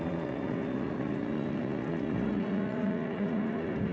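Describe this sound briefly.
Live rock band playing.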